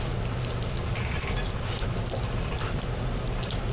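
Scattered light clicks and taps from a dog and a young groundhog play-wrestling on carpet, with a louder quick cluster of clicks near the end as the dog mouths at the groundhog.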